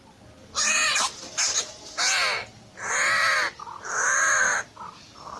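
Greater coucal caught in a wire cage trap giving a series of loud, drawn-out distress cries, each rising and falling in pitch, starting about half a second in, with shorter cries near the end.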